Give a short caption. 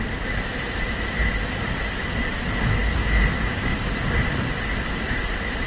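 Wind buffeting an action-camera microphone outdoors, an uneven low rumble that swells and dips, with a thin steady high whine under it.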